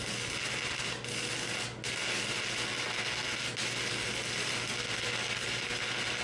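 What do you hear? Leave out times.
Stick welding arc crackling steadily on steel.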